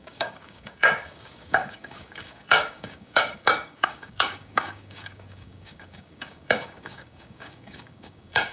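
Metal spoon stirring sliced scallions and minced ginger in a stainless steel mixing bowl: irregular clinks and scrapes of the spoon against the bowl, some followed by a short ring from the bowl.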